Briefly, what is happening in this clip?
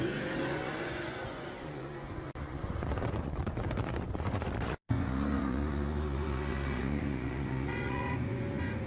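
Pickup truck engines running loud.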